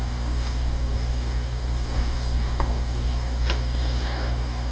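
Steady low electrical mains hum, with two faint clicks around the middle as the stiff cardboard pages of a board book are handled and turned.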